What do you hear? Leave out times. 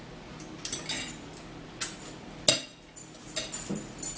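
Eating at a table: metal forks clinking and scraping on plates, with close-up chewing and mouth sounds in between. Many short sharp clicks throughout.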